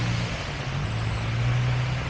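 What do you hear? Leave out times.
Steady hiss of heavy rain with a motor vehicle's engine running close by.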